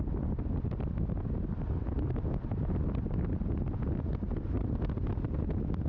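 Wind buffeting the microphone of a camera mounted on the outside of a moving car, a loud steady rumble with constant crackling gusts over the car's road noise.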